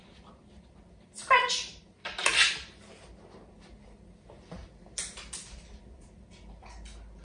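A brief voice-like call about a second in, then a short rasping scrape and, a few seconds later, a run of quick sharp scratches: a dog's claws striking and dragging on a handheld board.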